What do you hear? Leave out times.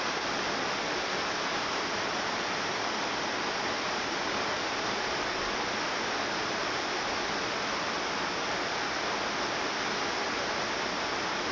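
A stream flowing: a steady, even rush of water with no breaks.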